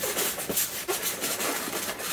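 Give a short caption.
Styrofoam packing foam rubbing and creaking under the hands as it is worked loose. A continuous rustle is broken by a few sharp clicks.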